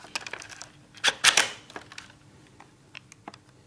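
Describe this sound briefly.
Plastic handling noises as a battery pack is pushed into a Siemens P1 carphone: two brief rustling, scraping bursts.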